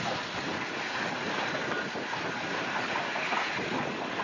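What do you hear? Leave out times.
BR Standard Class 2MT 2-6-0 steam locomotive running light engine past at close range, with clicks from its wheels on the track.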